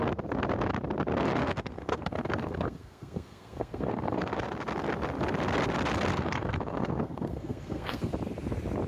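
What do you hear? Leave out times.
Wind buffeting the microphone in loud gusts.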